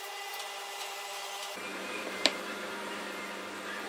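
Low steady hiss and hum, with one short sharp tap a little past the middle.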